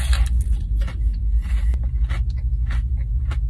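Biting into and chewing a fried chicken sandwich with very crunchy breading: a run of short, irregular crunches close to the mouth, over a low steady hum.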